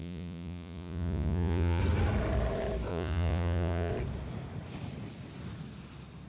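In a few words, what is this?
monster roar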